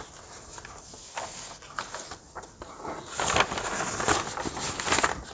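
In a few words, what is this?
paper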